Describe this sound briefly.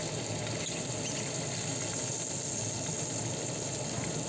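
Duck breasts and hot fat sizzling steadily in the pan.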